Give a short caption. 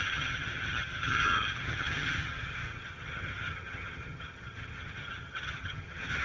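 Electric mountain bike's motor whining on and off, with wind buffeting the microphone.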